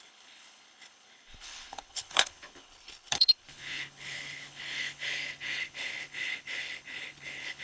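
A person breathing fast in short, even puffs, about two a second, after a few sharp clicks. A faint steady hum and high tone sit underneath.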